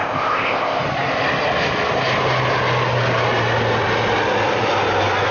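Four-engine turboprop military transport of the C-130 Hercules type flying past low overhead: a loud, steady propeller drone whose low hum drops in pitch as the plane passes.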